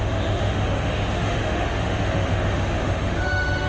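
Twin-section 2M62 diesel locomotive pulling away with a passenger train, its engine running with a steady deep rumble. A thin high steady tone starts near the end.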